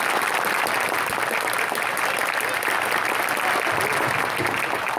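Stadium crowd applauding: many hands clapping steadily.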